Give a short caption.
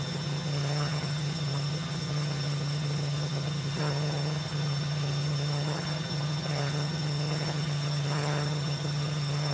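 Steady low electrical hum with background hiss, and a few faint soft swishes; no animal sound stands out.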